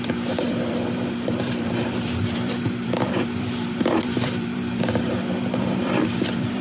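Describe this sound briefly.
Hand shears cutting through leather, a run of short, irregular crunching snips and scrapes as the blades close through the hide. A steady low hum runs underneath.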